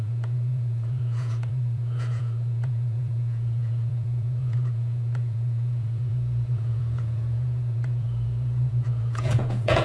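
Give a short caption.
A steady low hum throughout, with faint scattered clicks from a computer mouse while drawing.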